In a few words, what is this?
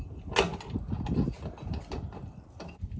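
ratchet wrench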